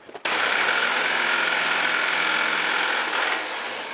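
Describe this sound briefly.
Ryobi corded electric drill boring holes through wooden wall framing.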